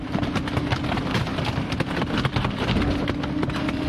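Rear-loader garbage truck's packer cycling, with a steady hydraulic hum under load. Rapid cracking and clattering of plastic junk runs under it as the blade crushes a plastic tote into the hopper.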